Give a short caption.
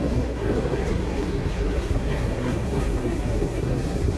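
Freight train of covered hoppers and tank cars rolling past close by: a steady, loud noise of steel wheels on the rails.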